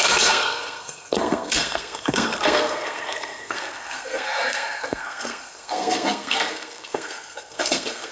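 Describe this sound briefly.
Scuffling in a cell: a run of sharp knocks and clattering, mixed with brief grunts and cries.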